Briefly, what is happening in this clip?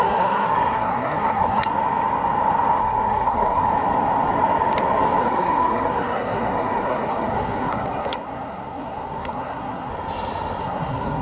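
Union Pacific freight train approaching behind its diesel locomotive.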